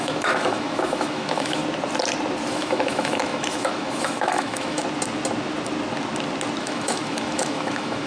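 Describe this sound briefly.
Spatula stirring white chocolate pieces as they melt in a stainless steel bowl, with scattered light scrapes and taps of the spatula against the metal over a low steady hum.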